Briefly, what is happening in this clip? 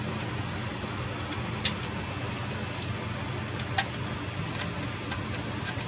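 A few sharp, scattered clicks and taps of a screwdriver working on an MEI bill validator's plastic housing, over a steady low hum.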